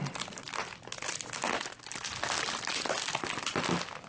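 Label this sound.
bubble wrap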